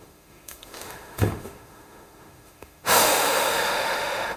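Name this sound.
sigh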